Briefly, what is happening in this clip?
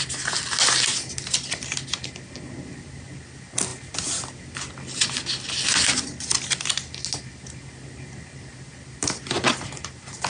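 Glossy paper stickers being peeled off their backing sheet and pressed onto a card planner cover: scattered crinkles, peels and short taps.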